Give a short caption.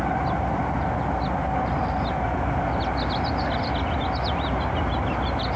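BNSF double-stack intermodal freight train led by GE diesel locomotives approaching from far off: a low rumble with a steady hum that grows gradually louder as it nears.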